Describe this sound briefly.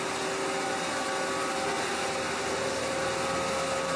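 Steady mechanical running noise of a powered-up Doosan Puma V550 CNC vertical turning center: an even hum and hiss with several steady whining tones.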